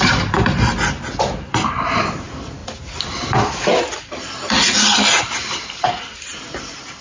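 A kitchen utensil scraping and rubbing against a board or pan as diced bacon goes into the bean mix, with two sharp knocks about three and a half and nearly five seconds in.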